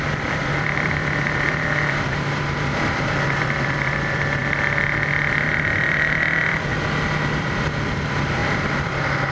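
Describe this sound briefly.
1978 Honda GoldWing's flat-four engine pulling under way.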